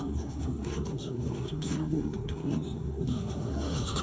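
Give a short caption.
Tip of a felt marker scratching across paper in short, irregular strokes as a drawing is outlined, faint over a low steady hum.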